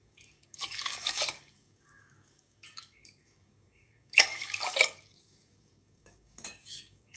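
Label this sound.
pouring water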